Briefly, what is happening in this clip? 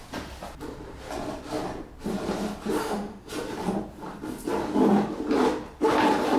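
Twin and earth electrical cable being pushed through a hole under wooden floorboards, rubbing and dragging against the wood.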